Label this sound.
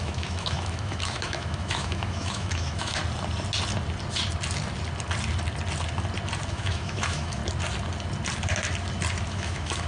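dog chewing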